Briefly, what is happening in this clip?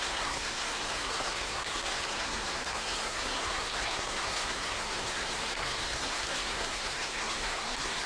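Steady rain falling on a flooded road and the leaves around it, with single drops ticking now and then.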